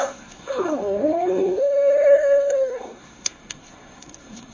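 Pug howling: a short falling cry, then a longer howl that dips in pitch and then holds one steady note for about a second before breaking off. Two faint clicks follow.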